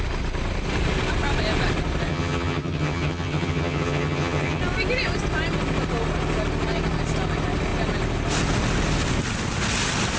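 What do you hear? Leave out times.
Boat engine running steadily under way, a constant low rumble, with indistinct voices of people on board now and then.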